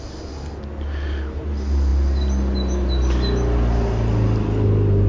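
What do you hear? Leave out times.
Street ambience.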